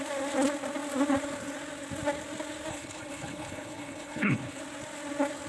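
Steady hum of an Asian honeybee (Apis cerana) colony in an opened wooden hive box. A few short knocks of the wooden frames being handled cut through it, the loudest about four and a half seconds in.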